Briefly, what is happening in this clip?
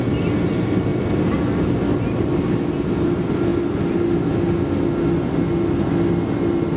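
Boeing 767-400 jet engine and airflow noise heard inside the passenger cabin during climb-out after takeoff.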